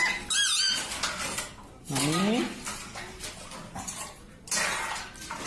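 Rose-ringed parakeet making a few short warbling, rising calls while tapping its beak against a smartphone screen, giving several sharp clicks.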